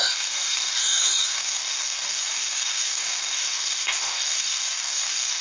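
Onion and mushroom sauce simmering with a steady bubbling sizzle in an electric skillet while a metal spoon stirs it. A louder clink and clatter comes in the first second and a half, and the spoon gives a couple of light clicks against the pan later.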